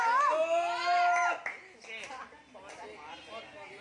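Excited high-pitched shouts from voices around the sparring, one long 'ohh' held for about half a second and breaking off about one and a half seconds in, then quieter chatter.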